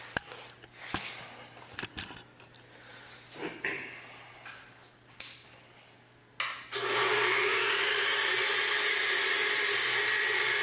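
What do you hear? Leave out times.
A few light clicks and knocks of handling.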